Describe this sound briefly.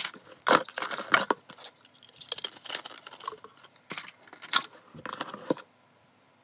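Unboxing a cardboard parcel by hand: packing tape slit and torn, cardboard rustling and plastic wrapping crinkling. It comes in bursts with short pauses, with a few sharp clicks and knocks as items are handled.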